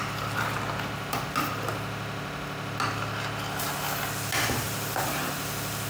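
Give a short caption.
A plastic spoon stirring thick potato curry in a stainless steel pot, mixing in the just-added mustard-seed and curry-leaf tempering.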